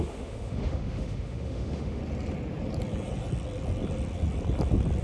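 Low, steady rumble of wind buffeting the microphone while riding a bicycle, with a few faint clicks.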